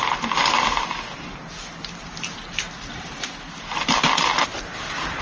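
Cloth rubbing against a motorcycle's drive chain and rear sprocket as the chain is wiped clean: a scrubbing rustle through the first second and again about four seconds in, with faint ticks between.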